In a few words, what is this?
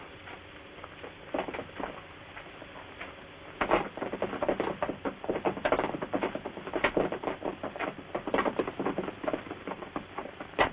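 knocking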